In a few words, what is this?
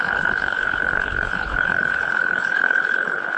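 frog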